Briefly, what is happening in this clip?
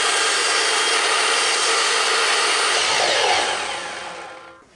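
Sliding compound miter saw running and cutting through a wooden board at an angle.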